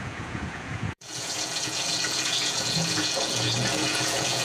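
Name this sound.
frying oil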